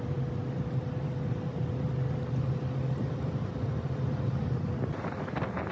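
Steady engine and road noise from inside a vehicle driving on a gravel mountain road, with a low hum and a faint steady whine. About four and a half seconds in, a run of rapid rattles and clicks starts, as the vehicle jolts over the rough surface.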